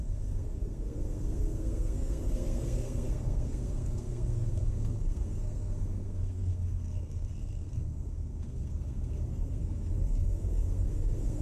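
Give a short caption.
Car driving, heard from inside the cabin: a steady low engine and road rumble, with the engine note rising and falling several times as the car speeds up and slows on the bends.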